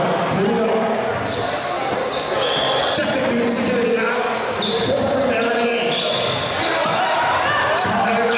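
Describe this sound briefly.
Basketball bouncing on a gym floor during play, under a steady hubbub of voices from players and spectators, echoing in a large hall.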